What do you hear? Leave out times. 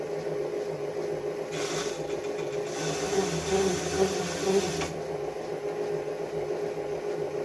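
Small benchtop metal lathe running with its chuck spinning as the tool turns a steel part, its motor and gearing humming steadily.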